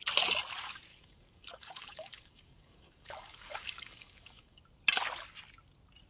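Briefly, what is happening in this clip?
Shallow canal water splashing and sloshing as a long-handled tool is worked through brush lying in it: about five separate splashes.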